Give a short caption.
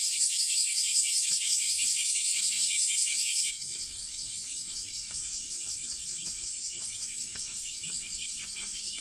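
Loud chorus of insects: a dense, high-pitched trill pulsing rapidly.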